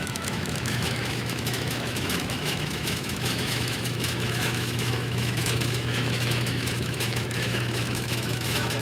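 Steady rushing background noise of a large store interior, with a low, even hum that gets stronger about three seconds in.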